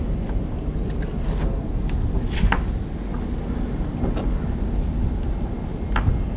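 Steady low rumbling noise with a few light clicks and knocks.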